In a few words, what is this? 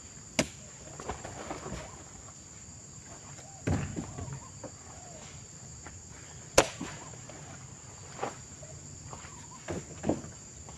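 fruit bunches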